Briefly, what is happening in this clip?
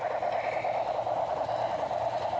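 HO scale model steam passenger train running past on the layout. The Broadway Limited Southern 610 locomotive's onboard sound and the wheels on the rails make a steady rushing, fast-textured running sound that eases off slightly as the locomotive moves away and the passenger cars follow.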